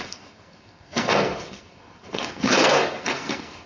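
Paper instruction sheets and a styrofoam packing block being handled, in two short bursts of rustling and scraping about a second apart.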